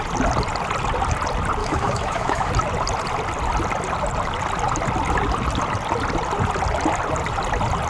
The Train river, recorded underwater, in a very bucolic landscape.